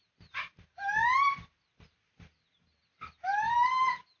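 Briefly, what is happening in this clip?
Mother cat in labour meowing.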